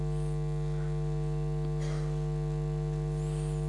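Steady electrical mains hum in the microphone and sound system: a low, unchanging buzz with a stack of even overtones.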